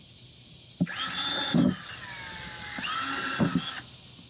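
Yellow DeWalt cordless drill boring vent holes through a plastic storage bin, in two short bursts about two seconds apart. The motor's whine winds down after the first burst.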